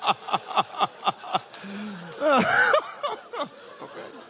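A man laughing into a microphone, a steady run of 'ha-ha-ha' about four or five a second that stops about two seconds in. A brief loud vocal exclamation and some quieter chuckling follow.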